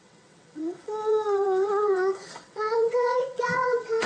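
Toddler boy singing long wordless notes: after about a second of quiet, two held, wavering notes with a short break between them, then another starting near the end. A brief thump comes near the end.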